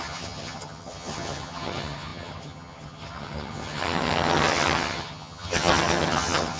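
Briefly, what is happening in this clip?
Small sea waves washing up a sandy shore. They come in three rushing surges.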